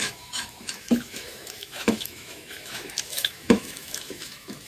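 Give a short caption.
Close-up eating sounds: a person chewing a mouthful of rice and bottle-gourd kofta curry, with irregular wet clicks and smacks of the mouth, while fingers squish and mix rice on the plate.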